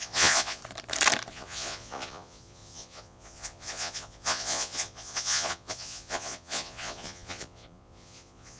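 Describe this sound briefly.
Plastic trading card pack wrappers being torn open and crumpled by hand, in irregular crinkling bursts.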